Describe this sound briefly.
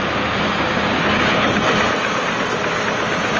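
Heavy diesel equipment engines running steadily, a constant drone over a broad rushing noise.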